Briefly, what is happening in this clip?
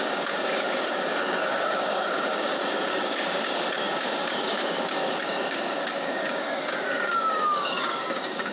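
JR 373 series electric train running, its sound sped up fivefold: a fast clatter of wheels over rail joints and points under steady running noise.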